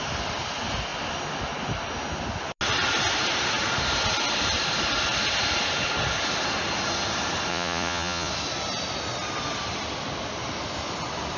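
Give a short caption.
Steady whine and rush of a Southwest Boeing 737's jet engines running at taxi power.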